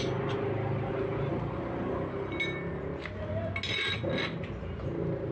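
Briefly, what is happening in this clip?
Socket wrench on a long extension working bolts inside an opened Suzuki Multicab manual transmission case: irregular sharp metallic clicks and clinks, some in quick runs, over a steady low hum.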